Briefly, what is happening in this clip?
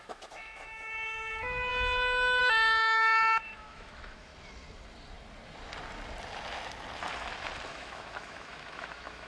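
French fire-brigade rescue van's two-tone "pin-pon" siren, alternating between two close notes and growing louder as it approaches.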